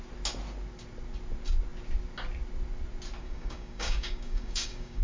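Screwdriver driving an expansion-slot screw into a WiFi card's bracket on a PC case: about ten sharp metallic clicks and ticks at uneven spacing.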